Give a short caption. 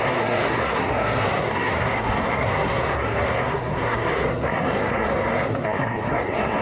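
Gas torch flame running.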